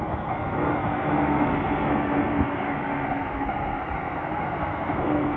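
JR Tokaido Line local electric train running past the level crossing: a steady rush of wheel and running noise with a low steady tone in it, growing louder about half a second in. The crossing alarm's pulsing tones are heard at the very start, then buried under the train.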